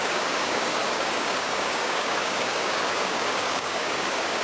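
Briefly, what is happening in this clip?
Shallow river running fast over and around rocks in small rapids: a steady, even rush and babble of water that does not change.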